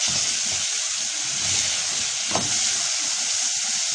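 Soaked chickpeas frying in ghee in an aluminium pot, sizzling steadily, while a silicone spatula stirs them with irregular scraping strokes against the pan.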